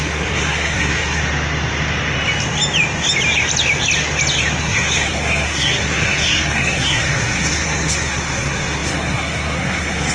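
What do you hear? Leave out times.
Small birds chirping and twittering in two spells of quick, high calls, over a steady low background hum.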